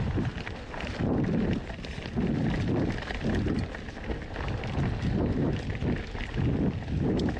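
Wind buffeting the action camera's microphone in repeated low gusts, over the rolling and rattling of a full-suspension mountain bike ridden along a forest dirt singletrack.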